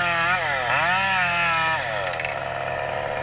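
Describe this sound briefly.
Chainsaw revving up and down over and over.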